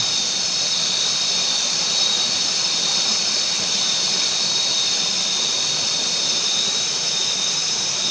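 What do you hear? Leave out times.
Steady, high-pitched chorus of night insects over faint running river water.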